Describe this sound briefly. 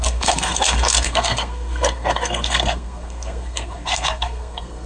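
Small objects being handled out of sight.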